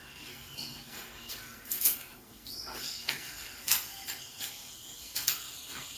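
Raw leafy greens picked off their stalks by hand: several sharp, crisp snaps with leaf rustling between them.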